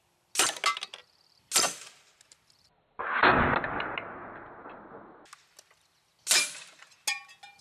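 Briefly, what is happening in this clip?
.177 air rifle pellets striking a target stand.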